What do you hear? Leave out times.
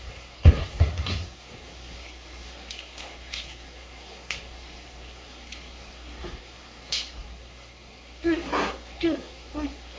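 Beyblade spinning tops launched into a plastic stadium.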